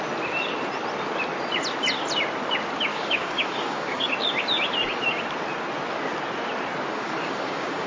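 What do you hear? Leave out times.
Songbirds chirping and trilling in three short bursts over the steady rush of a running stream.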